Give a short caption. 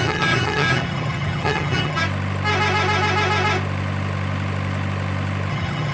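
Steady low drone of a truck engine.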